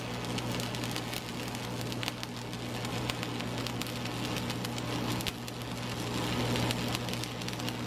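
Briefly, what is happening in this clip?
Electric arc welding on a steel base: the arc crackles and sizzles continuously over a steady electrical hum.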